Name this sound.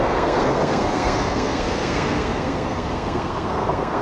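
ocean surf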